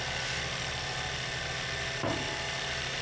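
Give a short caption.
Sherline CNC mill spindle running with a 5/16 end mill cutting an aluminium plate at a slow 10 mm/min feed. It makes a steady whine over a fast low pulsing.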